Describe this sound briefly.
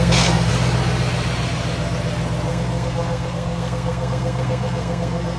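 A vehicle's engine idling with a steady low hum.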